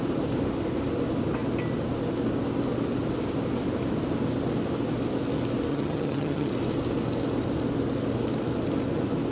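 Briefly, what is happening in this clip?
Butter sizzling and crackling steadily as it melts in a hot stainless-steel saucepan, with a steady low hum underneath.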